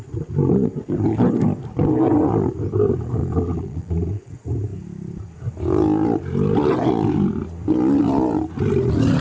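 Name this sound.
lion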